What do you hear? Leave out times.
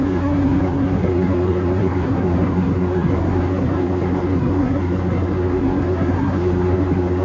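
MARC commuter train standing at the platform, its engine running with a steady low hum.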